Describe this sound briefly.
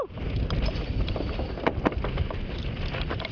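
Wind rushing over a helmet-mounted GoPro microphone during a fast downhill mountain-bike run, swelling and easing with speed. Under it, the bike's tyres crunch over dirt and rock, with frequent sharp rattles and knocks from the bike over bumps.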